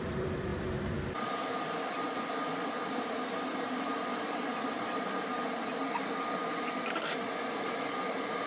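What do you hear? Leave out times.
Steady hum and hiss of an induction hob and a stir-fry in a wok.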